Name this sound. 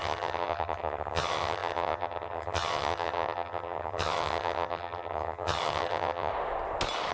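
pistol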